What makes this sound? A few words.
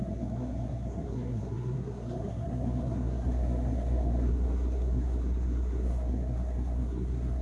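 jet aircraft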